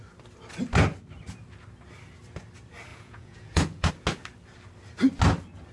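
Punches and kicks landing on a free-standing heavy bag, as sharp thuds. There is one hard strike about half a second in, a quick run of three a little past the middle, and two more near the end, the last a kick.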